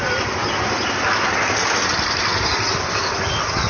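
An engine running steadily, with a short hiss about two seconds in.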